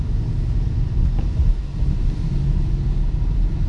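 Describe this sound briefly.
Steady low rumble of a car driving, its engine and road noise heard from inside the cabin, with a few faint ticks here and there.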